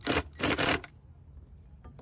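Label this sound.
power wrench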